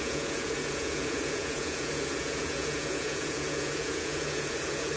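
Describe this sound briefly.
Harsh noise wall: a loud, unbroken mass of distorted static across every pitch, with steady droning bands underneath.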